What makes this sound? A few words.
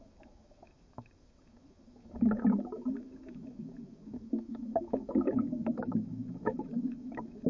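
water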